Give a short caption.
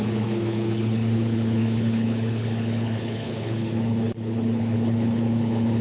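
Kubota ZG222 zero-turn mower with a Cyclone Rake leaf vacuum in tow, the engines running steadily at working speed: a low engine drone with a high hiss of air above it.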